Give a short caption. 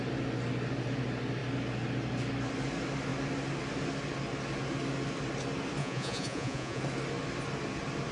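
A steady low mechanical hum with an even hiss, like a fan or appliance running.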